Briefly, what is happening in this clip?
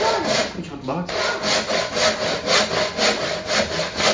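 D-Xplore Teflon-coated hand saw cutting through a wooden block.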